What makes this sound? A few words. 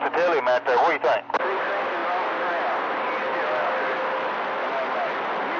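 CB radio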